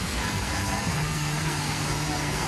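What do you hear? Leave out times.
A steady low motor hum over an even rushing background noise.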